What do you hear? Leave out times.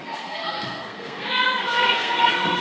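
Basketball bouncing and thudding on a hardwood gym floor amid shouting voices in the echo of a large gym.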